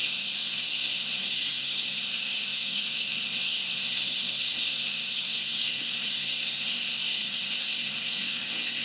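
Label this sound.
background noise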